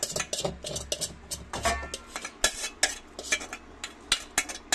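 Steel spoon scraping and clinking against stainless steel plates, in quick, irregular strokes.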